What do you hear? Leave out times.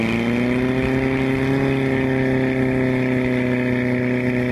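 Portable fire pump's engine running hard under load, driving water through the hose lines to the nozzles.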